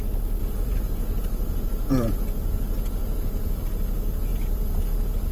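A man tasting a spoonful of strawberry shortcake ice cream, silent but for one short, falling "mm" of approval about two seconds in, over a steady low hum in a car's cabin.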